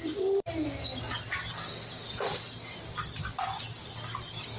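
Eating at the table: chewing, with two sharp clinks of a spoon against a ceramic bowl a second apart midway through, and faint bird chirps in the background over a steady low hum.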